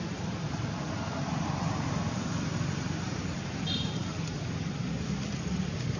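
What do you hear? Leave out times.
Steady low rumbling outdoor background noise.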